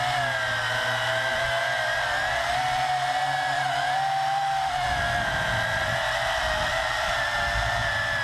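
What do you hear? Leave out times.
V262 quadcopter's electric motors and propellers whining steadily in flight, heard close from the camera mounted on the craft, the pitch wavering up and down as the throttle changes.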